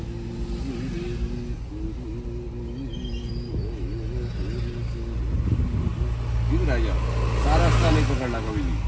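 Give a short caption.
Cabin sound of a Maruti Suzuki A-Star's small three-cylinder petrol engine and road noise while driving in city traffic, a steady low rumble, with voices talking over it.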